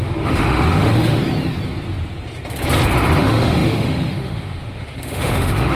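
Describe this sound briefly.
Diesel engine of a Hino Ranger five-ton truck over 30 years old, jump-started on a flat battery and heard from inside the cab.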